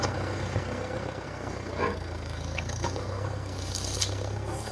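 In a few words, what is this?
tractor engine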